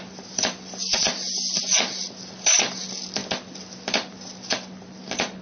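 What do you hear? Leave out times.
ZVS-driven Jacob's ladder high-voltage arc running.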